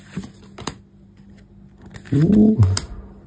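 Pokémon trading cards being flipped through in the hand: a few sharp clicks and light rustles as cards are slid from the front of the stack to the back. A brief vocal sound comes about two seconds in.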